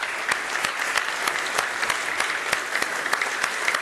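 Audience applauding steadily, with single sharper claps close by about three times a second.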